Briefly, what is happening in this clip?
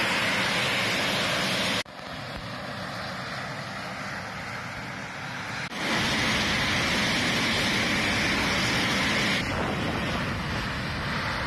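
Fumarole steam vent hissing steadily, a loud even rush of escaping steam.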